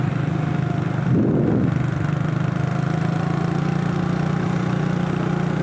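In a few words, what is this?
vehicle engine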